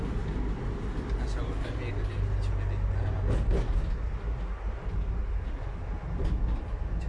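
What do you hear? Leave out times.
Road and engine noise inside a moving vehicle's cabin.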